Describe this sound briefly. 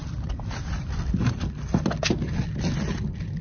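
Plastic bags rustling and crinkling, with scattered small clicks and taps, as hands work bait paste onto a hook, over a low steady rumble.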